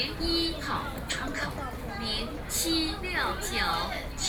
Bereau of Consular Affairs, Taipei City - broadcasting
Waiting for passport, Counter broadcasting, Sony PCM D50 + Soundman OKM II
9 August 2013, 15:05